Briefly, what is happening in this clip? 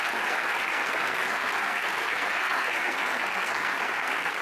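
Audience applauding.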